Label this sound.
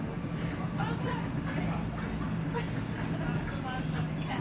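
bus engine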